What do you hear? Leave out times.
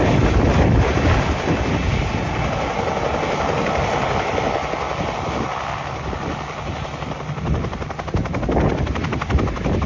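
Helicopter running, its rotor beating steadily.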